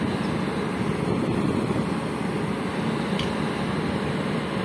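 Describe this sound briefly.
Passenger train running, with a steady rumble and wind noise.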